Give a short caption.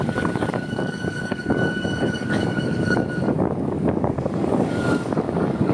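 Wind buffeting the phone's microphone on a moving two-wheeler, with road and vehicle noise.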